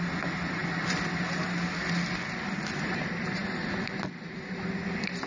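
Cabin noise of a Boeing 767-300ER taxiing, heard from inside the cabin: a steady hum and rush from its two General Electric CF6-80C2B6 turbofans. A few sharp clicks come through it, the loudest about four seconds in.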